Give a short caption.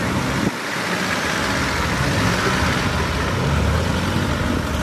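Classic car engines running at low speed as cars roll in one after another, the low engine note rising and fading.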